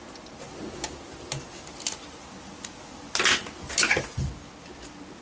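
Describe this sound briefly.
Light clicks and taps of a small screwdriver and fingers against the metal flywheels and parts of a cassette deck mechanism while a rubber drive belt is worked into place.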